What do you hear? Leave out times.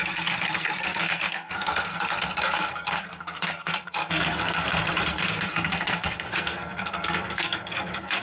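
Many marbles rolling and clattering down wooden wavy-grooved marble-run tracks: a steady rolling rumble with dense clicks of balls knocking against each other and the wood.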